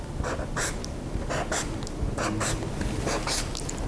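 A marker drawing check marks on a chalkboard: a series of short, faint strokes, a few each second.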